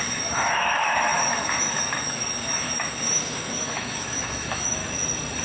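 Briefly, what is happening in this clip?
Gloved hands handling a Victorinox Rescue Tool.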